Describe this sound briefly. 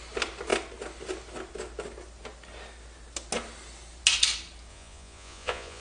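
Small clicks and taps of screws being lifted out of a Coleco Adam's plastic keyboard case and a screwdriver being handled.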